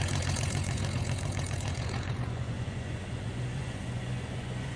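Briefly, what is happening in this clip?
An off-road 4x4's engine running steadily.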